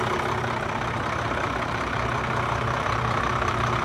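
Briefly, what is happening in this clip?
1997 Freightliner FL80 truck engine idling steadily with a low, even hum.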